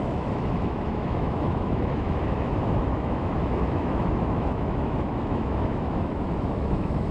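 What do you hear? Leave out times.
Paramotor engine and propeller running steadily in flight, with heavy wind rushing over the microphone.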